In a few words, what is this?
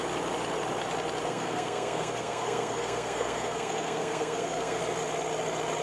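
combine harvester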